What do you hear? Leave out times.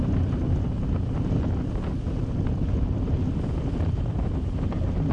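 Wind rushing over the microphone and water noise from a 26-foot Cheetah Wildcat deck boat under way at about 25 to 35 mph, with a steady engine drone underneath.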